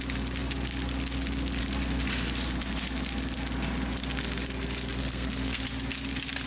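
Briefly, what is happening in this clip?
A large brushwood bonfire crackling and popping steadily, with the low steady drone of a Bobcat mini excavator's engine running underneath.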